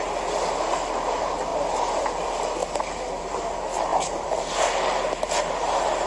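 Figure skate blades gliding and scraping over rink ice as several skaters warm up, in a steady rumbling hall ambience. A few short, sharp scrapes stand out near the middle.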